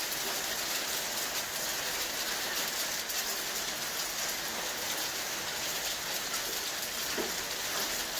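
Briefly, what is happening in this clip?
Half-inch hail falling steadily on a concrete patio and a glass-topped table: a dense, even rattle of countless small impacts.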